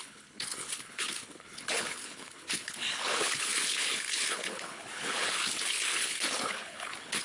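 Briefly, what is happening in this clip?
Ice chisel striking river ice in repeated sharp knocks as a frozen-over hole is chipped open.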